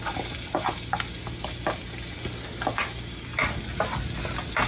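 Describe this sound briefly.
Minced garlic frying in oil in a nonstick pan, a faint steady sizzle under irregular sharp clicks and pops as a wooden spatula scrapes the garlic off a plastic dish and stirs it in the pan.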